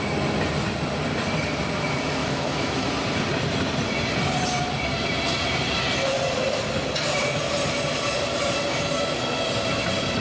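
Freight train's loaded container wagons rolling past: a steady rumble of steel wheels on rail with thin, drawn-out squealing tones from the wheels on the curve.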